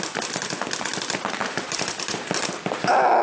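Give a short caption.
Paintball markers firing in rapid strings, several at once, a dense fast clatter of pops throughout.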